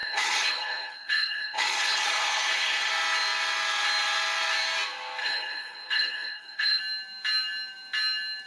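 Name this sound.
model train sound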